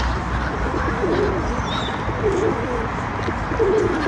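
Feral pigeons cooing, a run of low coos every second or so.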